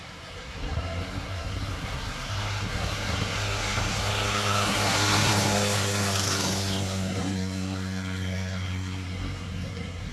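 A car's engine pulling steadily up a hill climb as it passes by. It grows louder from about half a second in, is loudest about five and a half seconds in and fades away near the end.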